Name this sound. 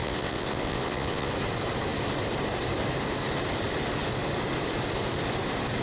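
rushing noise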